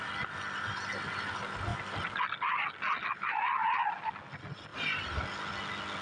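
Steady hum and road noise of a vehicle travelling along a road, with a louder, irregular stretch of sound about halfway through.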